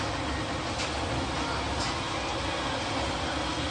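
Steady low rumble of a Ferris wheel turning, heard from inside a moving gondola.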